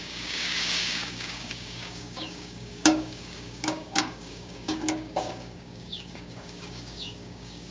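Cloth rubbing and hand-handling noises on a motorcycle's painted fuel tank: a soft scrubbing hiss at first, then several sharp clicks and knocks in the middle. A few short high chirps come near the end.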